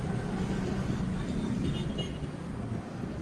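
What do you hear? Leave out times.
Street traffic: motor vehicles passing on a city road.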